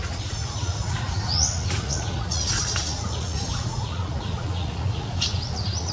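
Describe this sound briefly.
Outdoor ambience of many small birds calling.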